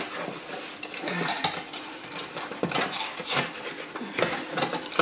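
Cardboard pizza box and paper napkin being handled: irregular rustling, scraping and light knocks as the box and a plastic dip cup are moved about.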